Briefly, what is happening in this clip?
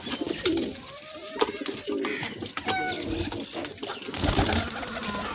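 Domestic pigeons cooing softly in a loft.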